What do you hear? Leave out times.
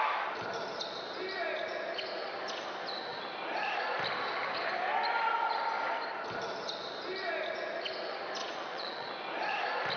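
Basketball game sound, a ball bouncing on the court.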